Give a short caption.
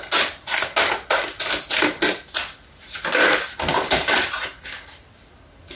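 A deck of tarot cards being shuffled by hand.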